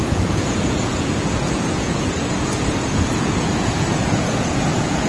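Steady rushing noise of flowing river water, even and unbroken.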